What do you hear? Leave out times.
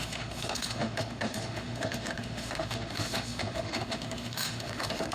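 Irregular light clicks and rattles of stiff electrical wires, plastic wire caps and a dimmer switch being handled and pushed into a wall electrical box, over a steady low hum.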